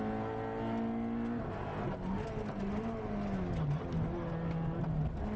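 Fiat 600 Kit rally car's engine heard from inside the cabin, held at steady high revs for about two seconds, then dropping and wavering at lower revs before picking up again near the end.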